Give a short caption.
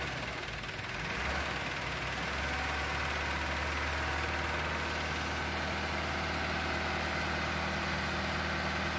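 Mahindra 475 DI tractor's four-cylinder diesel engine running steadily.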